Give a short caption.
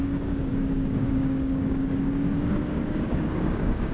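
Suzuki GSR600 naked bike's inline-four engine running at road speed, heard from the rider's position with wind rushing over the microphone.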